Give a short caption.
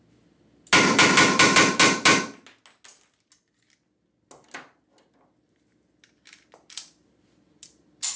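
Weihrauch HW94 blank pistol firing SK Schönebeck 9 mm P.A.K. blank cartridges in rapid strings.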